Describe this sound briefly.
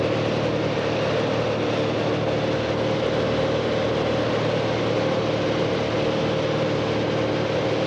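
Light aircraft's engine and propeller droning steadily in flight, heard from inside the cabin, with a steady hum of several fixed tones.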